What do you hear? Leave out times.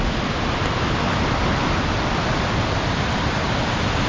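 Ocean surf breaking on a rocky shore, a steady wash of noise.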